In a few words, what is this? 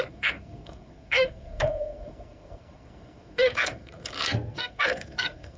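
zebra finch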